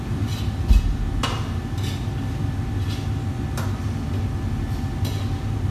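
Metal clanks of a utensil against a wok, several at irregular intervals, over the steady rumble of a commercial kitchen's gas wok burners and ventilation; a dull thump about a second in is the loudest moment.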